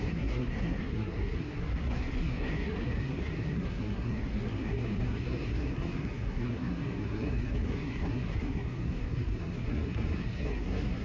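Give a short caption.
Freight train's loaded military flatcars and covered box wagons rolling past, a steady rumble of steel wheels on the rails with occasional faint clicks.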